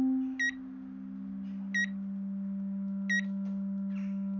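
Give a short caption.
Hospital bedside heart monitor beeping with each heartbeat.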